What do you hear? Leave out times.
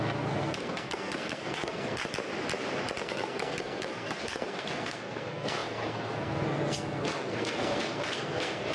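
Rapid, dense crackle of gunfire during a street battle around tanks.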